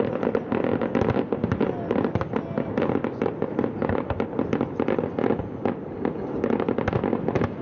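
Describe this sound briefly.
Fireworks display: a dense, unbroken barrage of aerial shell bursts, with many bangs and crackles overlapping.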